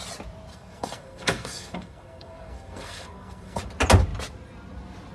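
A few short knocks and clicks, with the loudest, deepest knock about four seconds in.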